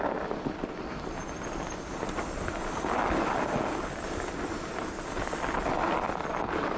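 Fat bike tyres rolling over packed snow, a steady crunching crackle that swells and fades as the rider pedals, with wind rushing on the microphone.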